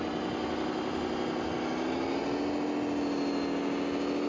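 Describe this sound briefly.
Large-scale RC model trucks running.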